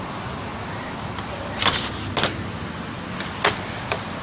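A few short, sharp plastic clicks from a 6 mm BB gun being handled before firing: a brief rattle about two seconds in, a quick double click just after, then single clicks about a second and a second and a half later.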